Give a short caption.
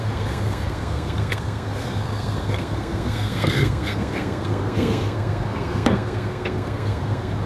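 Steady outdoor background noise, like distant traffic.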